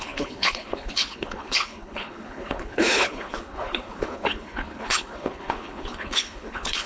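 Sticky, wet tearing and squelching as a sauce-glazed piece of meat is pulled apart by hands in plastic gloves, in a run of short crackles and clicks, with a louder rustling burst about two and a half seconds in.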